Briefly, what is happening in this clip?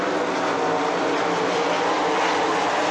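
Several 360 winged sprint cars racing on a dirt oval, their V8 engines making a loud continuous drone that rises and falls slightly as the cars pass.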